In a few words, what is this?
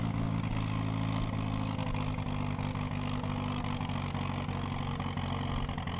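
tractor engine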